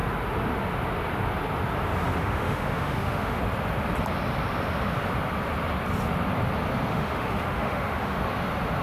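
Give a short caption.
Stena Line ferry Mecklenburg-Vorpommern manoeuvring into its berth: a steady low rumble of the ship's machinery with a noisy hiss over it and no distinct tones.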